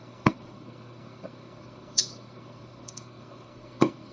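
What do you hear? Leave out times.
Computer mouse and keyboard clicks, scattered and often in quick pairs.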